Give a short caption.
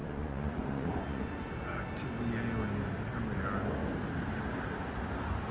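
City street ambience at night: a steady low rumble of traffic.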